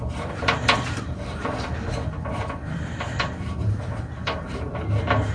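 Light clicks and taps at irregular intervals over a low steady hum, as a hand works the drain plug on a semi truck's oil pan.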